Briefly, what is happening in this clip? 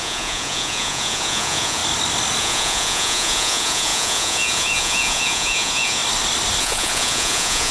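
Outdoor ambience with a steady background hiss and birds singing.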